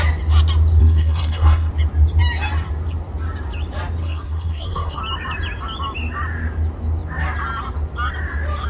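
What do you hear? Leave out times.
Geese honking on and off in short, repeated calls, over a steady low rumble.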